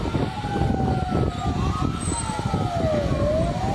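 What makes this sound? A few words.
siren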